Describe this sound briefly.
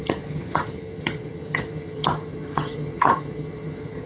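Stone pestle pounding tomatoes and green chillies in a stone mortar, crushing them to a coarse pachadi.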